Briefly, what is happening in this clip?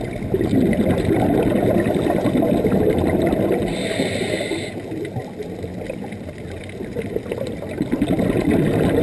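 Scuba diver's regulator breathing underwater.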